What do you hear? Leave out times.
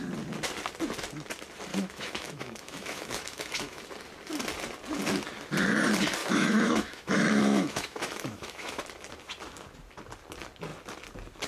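Puppies about three and a half weeks old playing, with constant rustling and crinkling of newspaper and scratching of paws.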